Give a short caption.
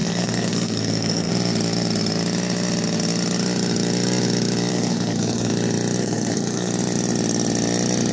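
Evolution 45 single-cylinder two-stroke gasoline model-aircraft engine with a CH CDI ignition, turning a 22-inch Xoar wooden propeller.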